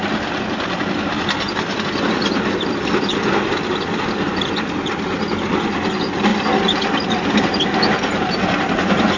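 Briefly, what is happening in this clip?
Tesmec TRS975 chain trencher cutting through rocky ground: the engine runs steadily under load while the digging chain clatters without a break.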